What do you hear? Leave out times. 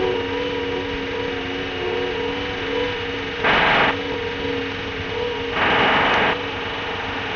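Steady hiss and hum with no speech.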